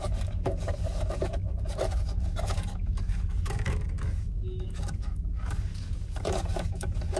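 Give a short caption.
Crinkling, crackling and clicking of clear plastic takeout containers being handled.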